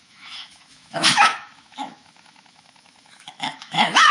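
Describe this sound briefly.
Small dogs 'talking'.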